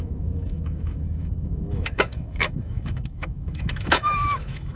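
Hydraulic floor jack being worked under a car's side sill: a few sharp metallic clicks and knocks, with a short squeak about four seconds in, over a low steady hum.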